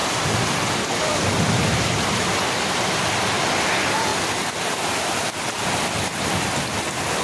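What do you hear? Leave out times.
Heavy monsoon rain pouring down in a steady, loud hiss.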